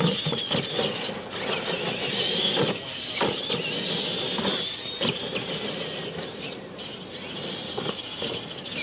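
Electric RC monster trucks racing on a dirt track: the high whine of their motors and gears wavers up and down in pitch with the throttle, with a few sharp knocks.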